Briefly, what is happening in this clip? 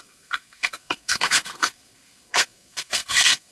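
Small cardboard box handled and slid open by hand: a run of irregular scratchy scrapes and rustles of cardboard.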